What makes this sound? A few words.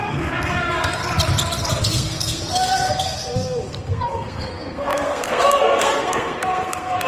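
basketball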